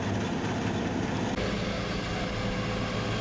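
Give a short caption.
Diesel engines of a Dynapac asphalt paver and the dump truck feeding it running steadily with a strong low hum while hot asphalt is laid.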